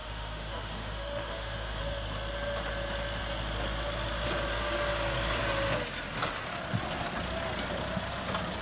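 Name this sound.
tractor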